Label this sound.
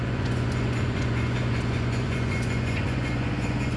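engine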